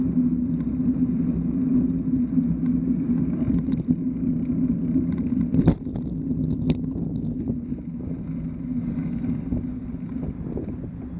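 Riding noise picked up by a camera on a moving bicycle beside city traffic: a steady low hum and road rumble, with a few sharp knocks and rattles around the middle, the loudest about five and a half seconds in, after which it gets a little quieter.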